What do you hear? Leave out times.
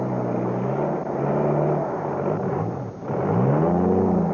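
A motor vehicle's engine revving up and down: its pitch rises and falls several times.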